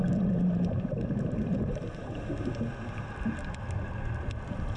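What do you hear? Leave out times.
Underwater camera sound.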